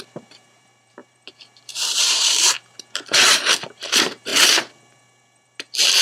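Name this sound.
knife cutting paper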